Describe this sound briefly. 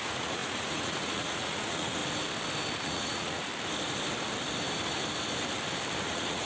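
Gas generator running steadily: a loud, even mechanical rush with a steady high whine on top.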